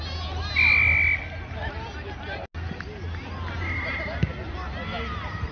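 An umpire's whistle blown in one short, steady blast about half a second in, the loudest sound here, then a fainter short blast about three seconds later, over distant chatter of spectators and players.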